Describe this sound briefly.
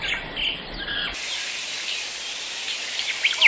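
Wild birds chirping and calling over insect buzzing.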